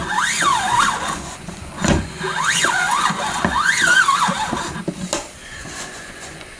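Casdon toy Hoover Electron 1100 washing machine running, its small motor turning the drum with a squeal that wavers up and down three times and two sharp knocks; near the end only a faint steady whine remains.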